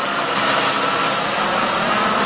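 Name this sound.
model helicopter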